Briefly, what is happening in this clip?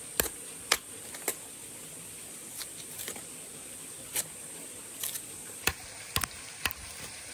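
Machete blade chopping into a wooden log, a series of sharp separate strikes.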